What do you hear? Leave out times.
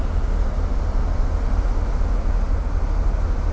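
Steady wind rumble on the microphone over the rushing of a cruise ferry's wake churning through broken sea ice.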